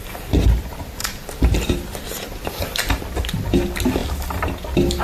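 Close-up chewing and mouth clicks of a person eating rice and chicken by hand, with a few dull thumps, the loudest about half a second in.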